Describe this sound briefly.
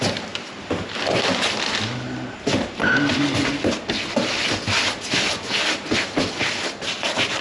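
Irregular knocks, taps and scrapes of hands and tools at work on a bench.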